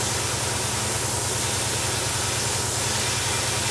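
Cheap airbrush spraying enamel paint, a steady hiss of air and paint mist, swelling faintly about every second and a half as the brush makes its passes, with a steady low hum underneath.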